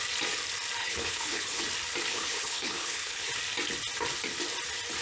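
Sliced onions sizzling in hot ghee and oil in a metal pressure cooker, stirred with a wooden spoon that scrapes and knocks against the pot at irregular moments over a steady hiss of frying.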